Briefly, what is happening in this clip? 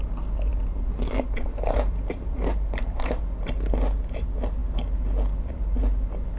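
Close-miked crunching and chewing of potato chips.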